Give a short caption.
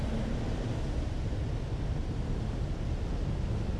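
Steady low rumble of a motorcycle ride through city traffic: engines and road noise around the rider.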